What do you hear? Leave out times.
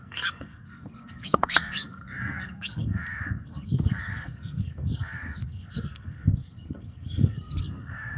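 House sparrows chirping busily, many short sharp chirps overlapping. Harsher squawking calls come in several bursts.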